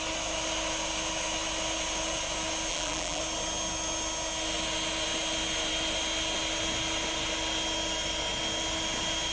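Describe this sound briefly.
Cheap electric airbed pump running steadily, its nozzle held on the valve of a PVC inflatable boat's air tube, blowing the tube up. A steady whirring drone over a hiss.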